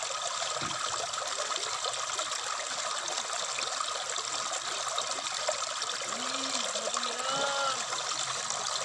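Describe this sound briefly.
Shallow stream running over rocks, a steady babbling rush of water.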